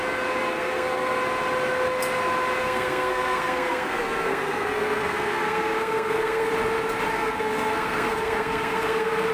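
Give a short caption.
EP2K electric locomotive starting off and moving slowly, its equipment giving a steady whine of several tones that shifts pitch a few times as it gets under way.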